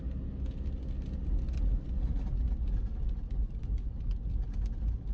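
Car driving on a wet road, heard from inside the cabin: a steady low rumble of road and engine noise, with scattered light taps of rain on the windscreen.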